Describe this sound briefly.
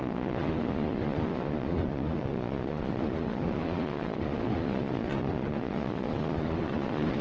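Steady wind rushing across the microphone.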